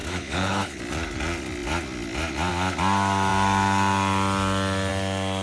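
Small two-stroke engine of a 50cc Go-Ped gas scooter, revved in several quick blips that rise and fall. About two and a half seconds in it holds at a steady high pitch as the scooter pulls away, slowly fading.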